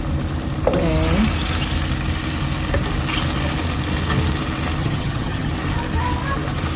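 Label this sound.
frying food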